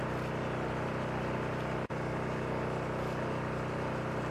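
A steady low mechanical hum, unchanging in pitch, like a motor running. It cuts out for an instant about two seconds in.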